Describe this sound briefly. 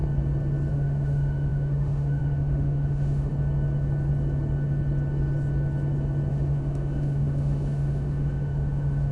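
Steady drone of an airliner's cabin noise, a strong low hum with several fainter steady tones above it and no change throughout.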